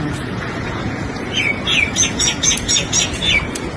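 A small bird calling: a rapid run of about ten short, high, falling chirps, starting about one and a half seconds in and lasting about two seconds.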